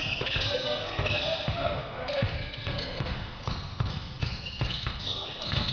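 Pickup basketball on a hardwood gym floor: a basketball bouncing and sneakers squeaking in short high chirps as players run and cut, with players' voices mixed in.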